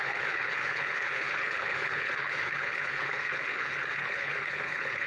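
Large arena crowd applauding steadily, a dense patter of many hands clapping, easing off slightly toward the end.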